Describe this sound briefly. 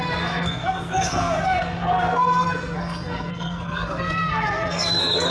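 Basketball game sounds in a gym: the ball bouncing on the hardwood, short squeaks and shouts from the court.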